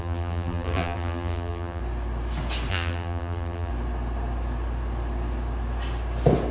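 Kittens playing at a cardboard box on a hard floor: a few short scratches and light knocks of paws against the cardboard, then one louder thump near the end, over a steady low hum.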